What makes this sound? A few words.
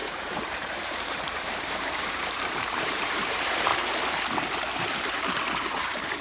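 water flow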